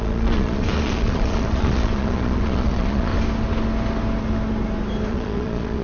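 Scania N230UD double-decker bus's five-cylinder diesel engine running as the bus drives along, heard from the upper deck over a low road rumble, with a few short rattles. The engine note changes near the end.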